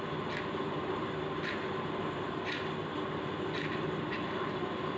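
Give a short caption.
About a dozen short scratches of matchsticks being struck against a matchbox, spaced irregularly through the first three quarters, over a steady machine-like hum.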